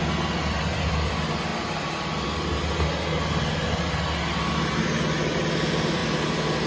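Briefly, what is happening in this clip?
Dyson V15 Detect cordless stick vacuum running steadily, its Laser Slim Fluffy cleaner head pushed across a hard floor.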